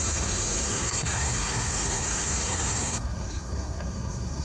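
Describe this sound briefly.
Cordless drill driving screws into wood.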